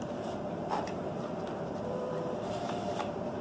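A small cardboard box being opened by hand: its end flap pulled open and the paper inner tray slid out, giving a few brief rustles and scrapes over a steady background hiss.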